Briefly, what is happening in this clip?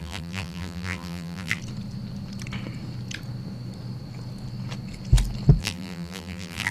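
Close-miked chewing and lip-smacking of rice, beef rendang and squid eaten by hand, a steady run of small wet clicks.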